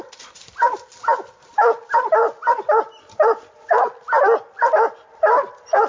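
Coon-hunting hounds barking in a fast, steady chop, two to three barks a second, the barks sometimes overlapping. This is the sound of hounds baying at a tree, urged to climb on to their treed game.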